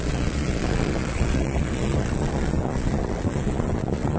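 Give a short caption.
Steady wind buffeting the microphone while riding along a street on a motorbike, with the road and engine noise blended beneath it.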